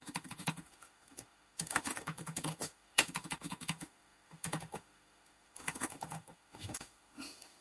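Typing on a computer keyboard: several short runs of quick keystrokes with brief pauses between them.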